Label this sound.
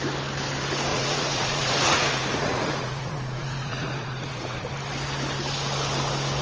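surf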